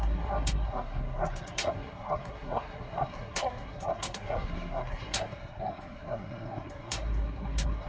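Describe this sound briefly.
Moped riding along at speed, its engine and the wind making a steady rush.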